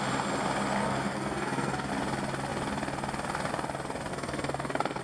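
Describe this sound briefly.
Airbus AS350 B3e (H125) helicopter running steadily: a high turbine whine over the low, even drone of the rotor.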